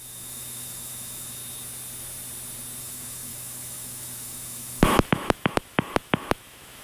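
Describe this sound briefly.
Steady hiss with a faint low hum from the aircraft's headset audio feed.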